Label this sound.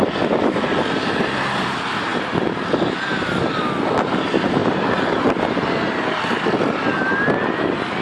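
siren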